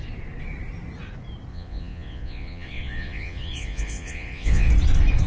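Birds chirping, with short rising and falling whistled calls, over a soft outdoor background hiss. About four and a half seconds in, a louder low rumble cuts in suddenly while the chirping goes on.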